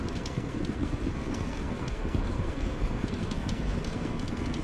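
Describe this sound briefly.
A scooter riding along city streets: a steady low rumble from the ride, with frequent rattles and clicks from the scooter over bumps.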